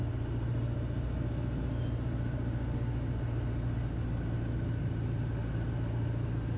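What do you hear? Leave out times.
Engine of a wooden Thai longtail boat running steadily while the boat is underway, a constant low drone.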